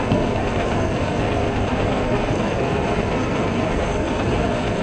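Idling vehicle engines: a steady, even rumble and hiss with no sudden events.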